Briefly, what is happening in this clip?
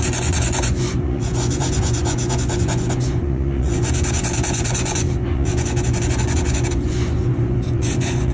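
Felt-tip Sharpie fine-point marker scratching across paper in quick repeated strokes with short pauses, colouring in a page, over a steady low background hum.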